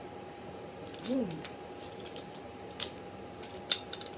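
A short hummed 'mm' rising and falling in pitch about a second in, then a handful of sharp clicks and snaps as hands work at something small, the loudest just under four seconds in.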